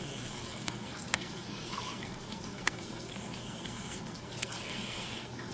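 A hooked steel dental scaler scraping plaque from a cat's teeth at the gumline. Faint scratching and rustling come in short spells, with two sharp clicks of metal on tooth about a second and a half apart.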